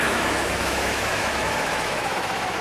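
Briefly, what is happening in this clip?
Several Sodi RT8 rental karts' four-stroke engines running as they lap the track, their pitch rising and falling as they accelerate and pass, over a steady hiss.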